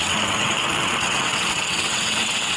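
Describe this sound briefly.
Angle grinder running steadily, its disc cutting into the steel shell of a seized hermetic refrigerator compressor to open it up.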